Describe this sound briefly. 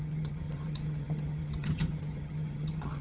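Scattered computer keyboard and mouse clicks, a dozen or so at irregular intervals, over a steady low electrical hum.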